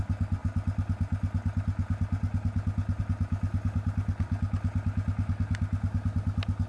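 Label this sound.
ATV engine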